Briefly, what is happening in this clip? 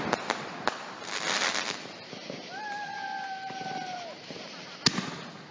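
Aerial fireworks bursting overhead: a long run of sharp bangs, some in quick clusters, each trailing off in crackle and echo.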